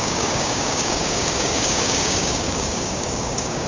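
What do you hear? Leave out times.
Surf washing onto a sandy beach.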